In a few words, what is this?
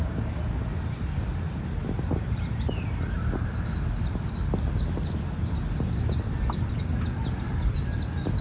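bird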